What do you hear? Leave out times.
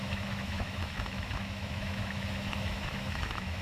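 Personal watercraft (jet ski) engine running at speed over choppy water, with wind and spray noise on the microphone.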